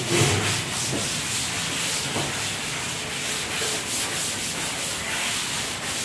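Cloth duster rubbing across a chalkboard, soft back-and-forth wiping strokes as the board is erased.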